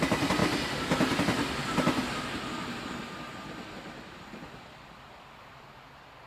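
V/Line VLocity diesel multiple unit passing at speed, its wheels clicking rapidly over the track for the first two seconds or so, then its rumble fading steadily as it runs away.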